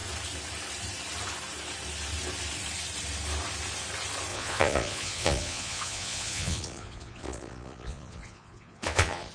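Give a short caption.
Kitchen tap running onto soaked chickpeas in a stainless steel strainer over a metal sink while a hand stirs them.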